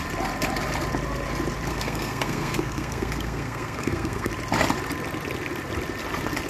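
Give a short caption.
Water trickling and flowing in a nearly drained concrete fish pond, with a few brief splashes.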